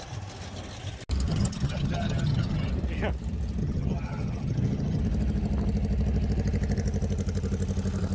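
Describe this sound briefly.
Engines of classic cars and trucks running as they drive slowly past, in about three separate shots that change abruptly.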